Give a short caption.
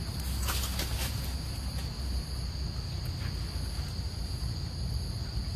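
Steady chorus of insects, a continuous high buzz, over a low rumble.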